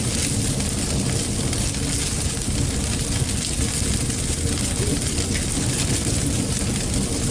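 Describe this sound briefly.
Wood fire burning in a fireplace: a steady hiss full of small crackles.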